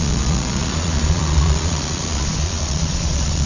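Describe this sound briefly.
A 2 HP twin-piston air compressor running steadily, with a high hiss of air, while it fills the pneumatic foam tank with air.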